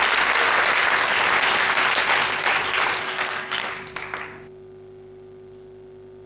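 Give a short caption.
Audience applauding.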